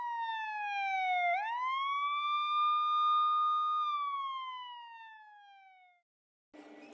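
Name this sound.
siren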